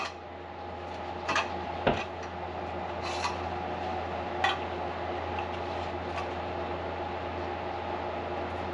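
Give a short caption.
A motor hums steadily while metal clanks and rattles come at irregular intervals.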